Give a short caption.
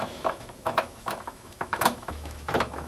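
Hand ratchet clicking in quick runs while the clutch assembly's mounting bolts are tightened in a cross pattern, with short pauses between bolts.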